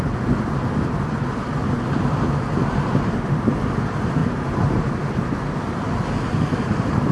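Steady engine and tyre noise inside a moving car's cabin, a continuous low rumble with a light hiss.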